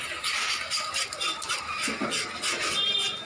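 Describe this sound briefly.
Large knife cutting through a pomfret and knocking and scraping on a wooden chopping block: irregular sharp knocks with rubbing scrapes between them.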